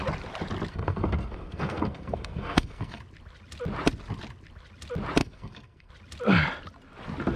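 A big largemouth bass thrashing and splashing at the water's surface beside a kayak while being netted, with sharp clicks and knocks of fishing gear against the hull. About two-thirds of the way in, a brief sound slides down in pitch.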